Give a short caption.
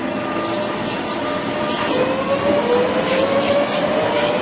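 Eurostar Class 373 electric train gathering speed over a steady rumble.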